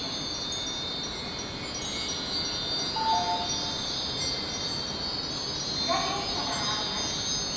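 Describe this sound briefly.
Nambu cast-iron wind chimes ringing in the breeze.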